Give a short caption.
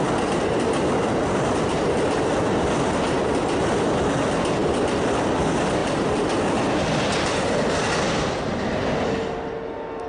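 Amtrak Silver Meteor passenger train passing close by over a railroad bridge.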